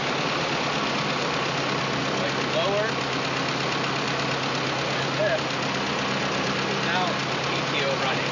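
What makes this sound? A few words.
tractor engine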